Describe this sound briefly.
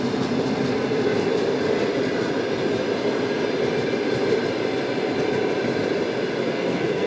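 Passenger coaches of a train hauled by an EP20 electric locomotive rolling past, a steady rumble of wheels on rail.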